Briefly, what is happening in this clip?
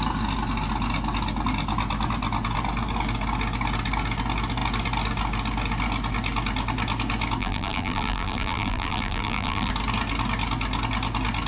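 Dodge Dakota R/T's V8 engine idling steadily while it warms up toward fan temperature, with a low, even exhaust drone.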